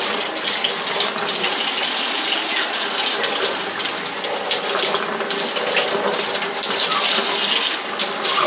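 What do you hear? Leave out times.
Kitchen faucet running a steady stream of water that splashes over a puppy's fur and the bather's hands into a stainless steel sink.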